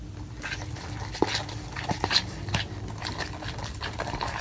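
Detergent-activated homemade slime being mixed and kneaded by hand in a plastic tub: scattered small wet squishes and sticky clicks.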